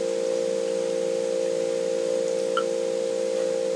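A faint, steady hum made of a few held tones, with no change in pitch or loudness.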